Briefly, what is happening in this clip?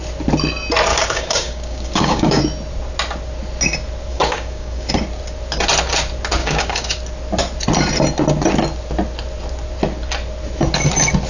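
Irregular light clicks and short spells of clatter, like small hard objects being handled on a desk, over a steady low hum.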